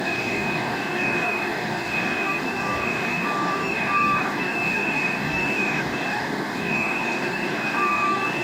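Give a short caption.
Backup/motion alarms on construction boom lifts beeping.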